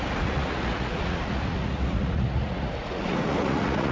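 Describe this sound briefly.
Small surf waves breaking and washing up on a sandy beach, with wind buffeting the microphone.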